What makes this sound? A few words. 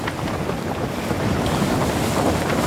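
wind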